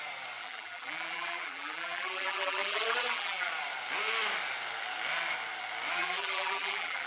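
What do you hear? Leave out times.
Tamiya TGX 1/8-scale RC car's two-stroke nitro glow engine revving up and down over and over as the car is driven around.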